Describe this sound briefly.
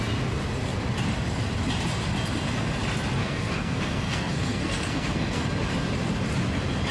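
Intermodal freight train's cars rolling steadily past at track side: a continuous rumble and clatter of steel wheels on the rails.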